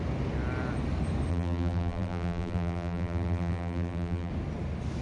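A flatbed truck's engine running steadily as the truck pulls away, with road traffic noise around it.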